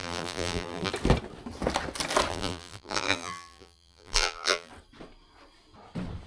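Glass dishes clinking and knocking together while the cardboard box and its packing rustle as kitchenware is lifted out, with a few sharp ringing clinks a little past halfway.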